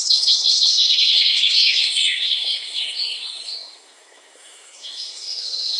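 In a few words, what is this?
aluminium foil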